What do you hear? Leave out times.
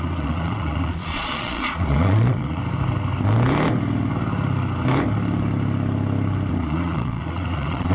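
Scania 164L 480's 16-litre V8 diesel running through an open, straight side exhaust pipe. It idles with a deep, uneven beat.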